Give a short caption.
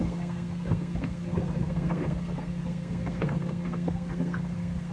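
Small boat motor running steadily at trolling speed, a constant low hum, with scattered light ticks throughout.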